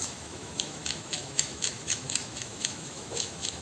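Fingertips and long nails working through short hair at the scalp during a hair massage: a quick run of crisp crackling ticks, about four a second.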